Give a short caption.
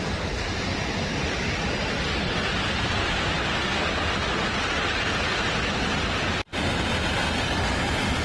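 Strong wind rushing across the phone's microphone, a steady noise with gusty rumble low down.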